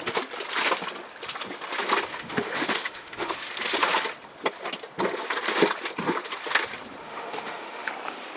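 Footsteps on loose gravelly ground, uneven steps coming about one or two a second.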